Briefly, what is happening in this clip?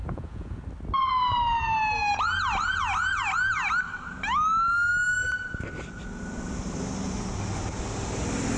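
Emergency vehicle sirens, in separate clips.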